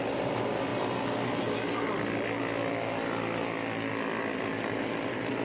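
Junior sprint cars' engines running at racing speed, a steady drone of several overlapping engine tones with no break.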